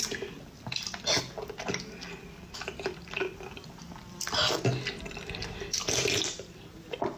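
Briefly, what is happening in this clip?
Close-miked eating sounds: wet chewing and mouth clicks on hard-boiled eggs, broken by several loud slurps of chili broth from a spoon.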